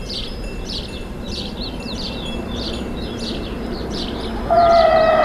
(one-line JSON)
{"title": "Santorini near Oia, 7 a.m., time to wake up", "latitude": "36.48", "longitude": "25.38", "altitude": "22", "timezone": "Europe/Berlin"}